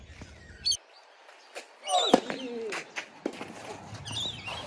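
Tennis ball struck by a racket during a rally, a few sharp knocks, the loudest a little past two seconds in. Birds chirp in the background.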